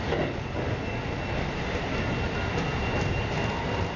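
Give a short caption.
Keikyu 1500 series commuter train heard from inside a passenger car while running between stations: a loud, steady rumble of wheels on rail, with a faint steady whine from the Mitsubishi IGBT-VVVF inverter drive.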